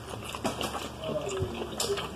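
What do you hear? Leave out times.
A person chewing shrimp close to the microphone: soft wet mouth smacks and scattered sharp clicks.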